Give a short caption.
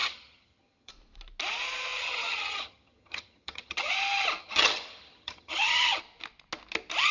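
Hand ratchet wrench worked back and forth in a run of about nine strokes, its pawl clicking rapidly on each return swing so that each stroke rises and falls in pitch.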